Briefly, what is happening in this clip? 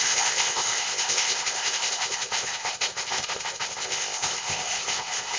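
Wire whisk beating butter and sugar in a stainless steel bowl: a steady, fast scraping of the wires against the metal as the sugar is worked into the butter to dissolve it.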